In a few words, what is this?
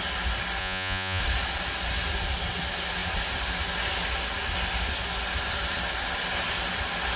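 steam locomotive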